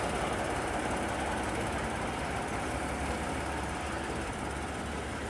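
Diesel engine of a DR V 60 (class 345) shunting locomotive running with a knocking beat as the locomotive pulls away along the track. It fades gradually as it moves off.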